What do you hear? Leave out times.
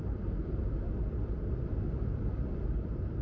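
Steady cabin rumble of an Airbus A220-100 in flight: the drone of its Pratt & Whitney PW1500G geared turbofans and the rush of air past the fuselage, heard from inside the cabin. The sound is even and unchanging.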